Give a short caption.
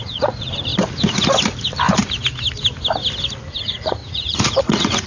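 Newly hatched chicks peeping constantly in rapid high cheeps.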